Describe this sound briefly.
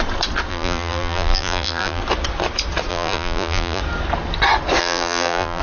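Rice noodles being slurped from a spicy soup.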